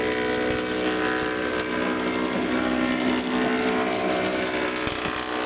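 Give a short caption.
Wood thickness planer cutting a board.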